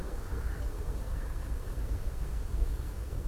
horses and hounds ... don't know if this was fox hunting ... banned ... trail hunting ... drag hunting ..? opportunistic recording using a parabolic ... bird calls ... golden plover ... buzzard ... carrion crow ... red-legged partridge ... meadow pipit ... it has been mentioned that it also might be 'cubbing' ... integrating young dogs into the pack ...
Yorkshire and the Humber, England, UK